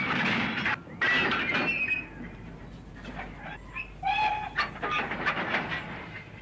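Goods train on the move: a loud rush of noise that breaks off for a moment about a second in and resumes, then wagons clattering and clanking over the rails, with a brief squeal about four seconds in.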